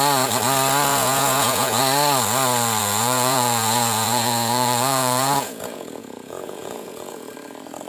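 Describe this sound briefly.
Yamamax Pro mini chainsaw running at full throttle while cutting wood, its pitch wavering as the bar loads and frees.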